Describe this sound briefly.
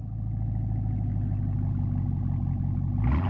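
Chevrolet Camaro SS 6.2-litre LT1 V8 through a Flowmaster Outlaw axle-back exhaust.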